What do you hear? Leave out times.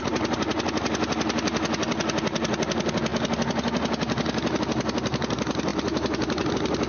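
Orsi Argo's single-cylinder two-stroke hot-bulb engine running under load as the tractor pulls a plough.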